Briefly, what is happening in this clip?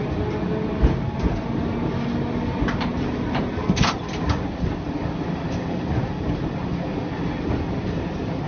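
A 1959 Gotha T57 tram running along street track, heard from inside the driver's cab.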